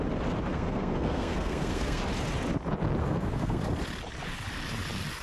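Wind rushing over the microphone of a camera skiing at speed, mixed with skis hissing and scraping on hard groomed snow. It dips briefly about three seconds in and eases a little near the end.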